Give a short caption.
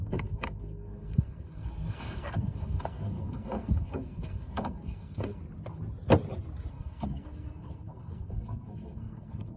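Small aluminum boat running low on its outboard motor, with scattered sharp knocks and clunks against the hull and water splashing as a jugline float is lifted out of the lake and its line hauled in.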